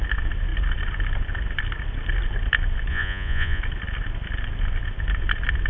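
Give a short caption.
Muffled underwater noise picked up by a camera in a waterproof housing: a steady low rumble with scattered clicks and crackles.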